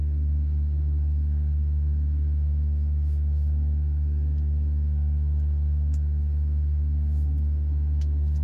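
Diesel engine idling with a steady low hum, with a few light clicks as a blower motor housing is handled.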